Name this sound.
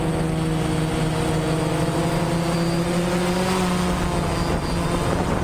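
RC aircraft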